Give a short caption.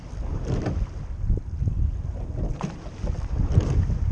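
Rowing eight paddling at an easy, steady rate.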